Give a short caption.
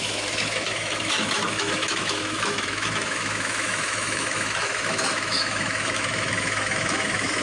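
JCB 3DX backhoe loader's diesel engine running steadily while the backhoe arm digs, with scattered short knocks as the bucket works the soil.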